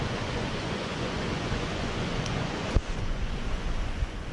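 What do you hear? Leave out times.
Steady rushing of a swollen, muddy stream in flood, mixed with wind on the microphone.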